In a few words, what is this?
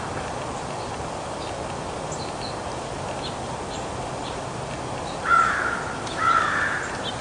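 crow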